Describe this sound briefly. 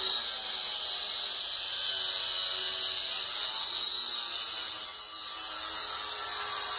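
Angle grinder with a thin multi-purpose cut-off wheel cutting through aluminium square pipe: a steady, high-pitched grinding hiss.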